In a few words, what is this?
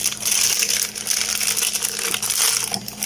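plastic wrapper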